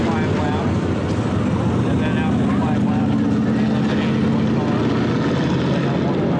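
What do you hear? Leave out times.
Several dirt-track hobby stock race cars' engines droning steadily as the field circles the oval.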